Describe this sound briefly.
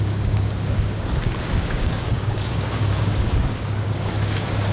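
Strong wind blowing across the microphone with a steady low rumble, over the sound of surf in a rough inlet.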